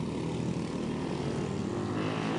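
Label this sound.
motorcycle engine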